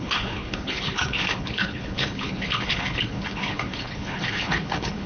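Boiled crawfish shells clicking and crackling as hands dig and sort through a pile of them in a bowl, in short irregular clicks.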